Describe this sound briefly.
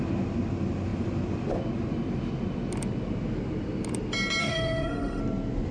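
Ashok Leyland BS VI engine of a coach running steadily under road noise, heard from the driver's cabin.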